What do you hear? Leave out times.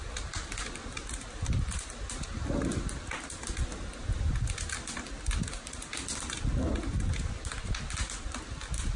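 Wood fire crackling and popping inside the stoking ports of a wood-fired climbing kiln (noborigama): dense, irregular sharp cracks.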